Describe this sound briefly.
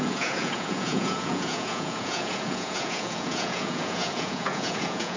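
Garlic soil-cleaning line running, with a steady, dense clatter of garlic bulbs and soil clods tumbling through the machine.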